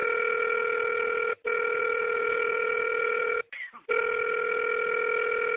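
A steady telephone line tone heard over the phone line, like a dial tone, holding one pitch. It cuts out briefly about a second in and again for a moment about three and a half seconds in.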